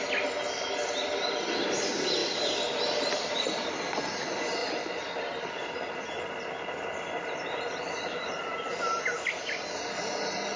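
Outdoor ambience: scattered bird chirps over a steady background of insects and faint environmental noise.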